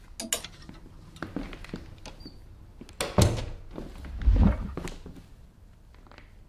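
Scattered knocks and clatters of things being handled at a closet, with a loud thump about three seconds in and a heavier, deeper thump about a second later.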